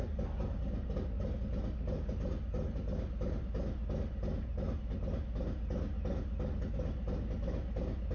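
Harley-Davidson Milwaukee-Eight V-twin, built up with a Screamin' Eagle 131ci Stage IV kit, T-Man high-compression pistons and a Cycle-Rama CR540 cam, idling steadily on the dyno with an even beat about four or five times a second.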